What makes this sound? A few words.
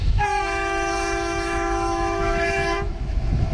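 train horn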